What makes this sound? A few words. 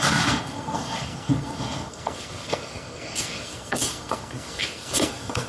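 pastry brush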